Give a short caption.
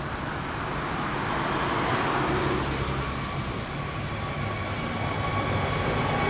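Zürich Tram 2000 running along street tracks.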